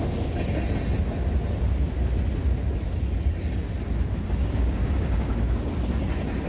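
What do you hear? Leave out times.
Freight train cars rolling past close by: a steady rumble of steel wheels on rail with rhythmic clickety-clack over the rail joints.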